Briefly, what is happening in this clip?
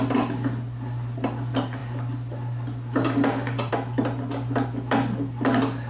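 Wrench and metal parts of a mower deck's spindle and pulley assembly clinking and knocking as a bolt is worked loose. The knocks come in irregular bursts.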